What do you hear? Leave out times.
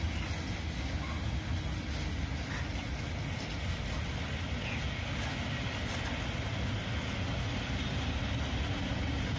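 Loaded coal train of Falls hopper wagons rolling past with a steady low rumble and occasional wheel clicks over the rail joints.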